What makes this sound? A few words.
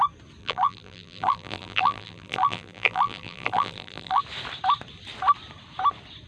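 waterhen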